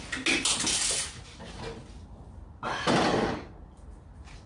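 Cardboard box rustling and scraping as a black metal electric tandoor is lifted out of it, with two loud bumps and scrapes, about half a second and three seconds in, as the unit knocks against the box and is set down on the table.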